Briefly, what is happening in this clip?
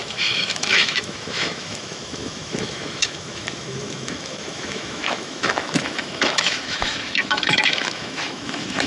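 Scattered crackles, pops and short scraping rustles from a wood campfire burning and a whole roasted pike being handled on a metal grill grate.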